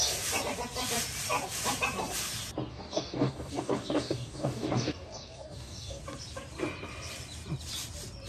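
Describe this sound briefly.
Poultry clucking in the shed, mixed with dry hay rustling as it is lifted and pushed into a nest box.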